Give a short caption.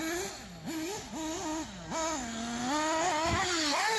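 Mugen MBX7R 1/8-scale nitro buggy's glow engine revving up and down over and over as it is driven.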